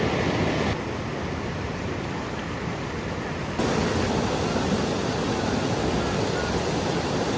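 Steady rushing noise with no distinct events, which drops suddenly in level about half a second in and jumps back up about three and a half seconds in, as separate clips are joined.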